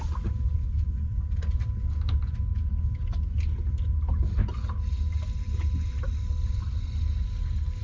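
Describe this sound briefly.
Aboard a small fishing boat at sea: a steady low rumble.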